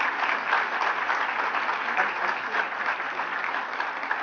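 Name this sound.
applause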